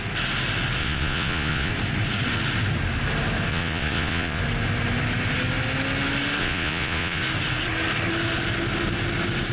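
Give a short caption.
Wind rushing loudly over an onboard camera on a Suzuki sport motorcycle at road speed, with the bike's engine running underneath.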